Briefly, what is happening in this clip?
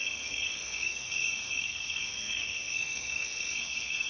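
Night chorus of crickets: several high-pitched, steady trills layered together.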